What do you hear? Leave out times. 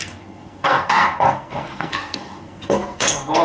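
Kitchen prep sounds at a stainless steel mixing bowl: irregular knocks, clinks and scrapes as an egg is cracked and ingredients are worked in with a plastic spatula. A few of the knocks leave the bowl ringing briefly.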